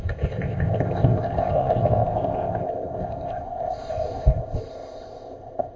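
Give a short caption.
A diver breathing underwater through a scuba regulator: a short hissing inhale.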